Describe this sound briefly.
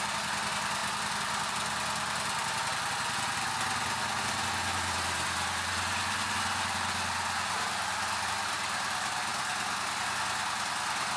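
2015 Yamaha Bolt 950's air-cooled V-twin engine starting.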